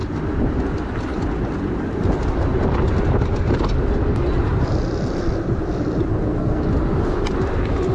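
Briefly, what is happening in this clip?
Steady wind rush and tyre rumble from riding an Onyx RCR electric motorbike along a paved path, with a faint whine that wanders up and down in pitch.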